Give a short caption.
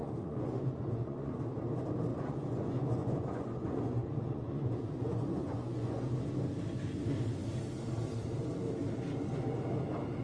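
Japanese level-crossing warning bells (Keikyu- and Tokyu-type) ringing steadily while a Keikyu 1000-series electric train runs through the crossing.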